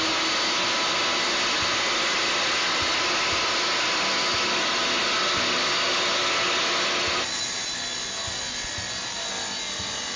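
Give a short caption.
MK TX-4 wet tile saw's direct-drive motor and diamond blade running at full speed while cutting a tile, a steady loud whine and hiss.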